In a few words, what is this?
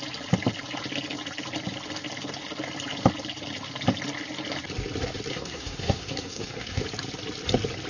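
water tap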